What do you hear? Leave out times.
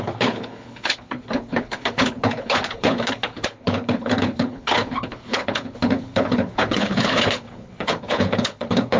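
Camping gear and bedding being handled: continual irregular rustling, knocks and thumps, over a low steady hum.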